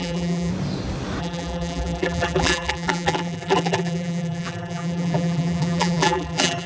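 Irregular sharp clicks and small taps over a low steady hum. They begin about two seconds in, and the loudest come shortly after and twice near the end.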